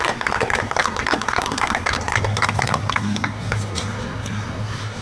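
Applause from a small crowd, individual hand claps audible, dying away about three seconds in and leaving a low steady hum.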